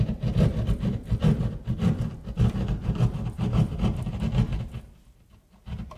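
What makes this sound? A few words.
drywall saw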